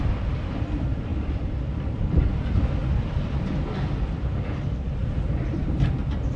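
Auto chair ride's seat running along its track: a steady low rumble from the mechanism, with a few sharp clicks and clacks.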